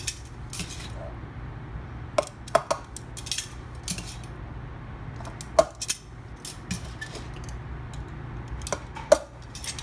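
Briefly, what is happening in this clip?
A metal spoon clinking and scraping against a metal muffin pan as shredded hash browns are scooped into the cups, with short rustling of the potato shreds between scattered sharp clicks.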